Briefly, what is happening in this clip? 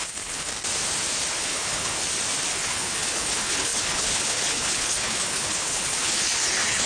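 Homemade jet engine with a stainless-steel de Laval nozzle running at full thrust: a loud, steady rush of jet exhaust noise.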